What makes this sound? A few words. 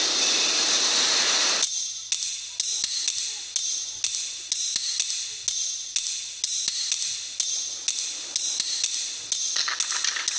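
ocean waves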